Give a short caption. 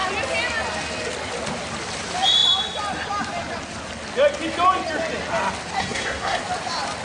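Scattered shouting and calling voices of players and spectators across an outdoor pool during a water polo game, over a steady background of water splashing.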